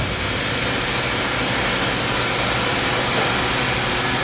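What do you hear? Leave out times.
Fadal VMC 3016 CNC vertical machining centre running with its table traversing under servo drive: a steady, loud machine noise with a constant high whine and a few light knocks.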